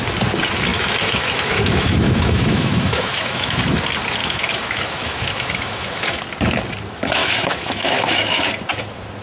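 Crunching and rattling of wheels rolling over rough ground on a wall-ride run, with a burst of sharp clatters about seven to nine seconds in.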